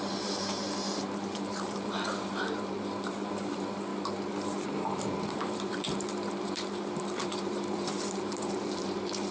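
Wet chewing and lip-smacking of people eating roast chicken with their hands, with scattered small clicks, over a steady low hum.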